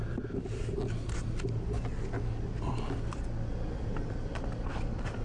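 Scattered clicks and knocks from a red two-ton hydraulic floor jack being worked under a car, over a steady low hum.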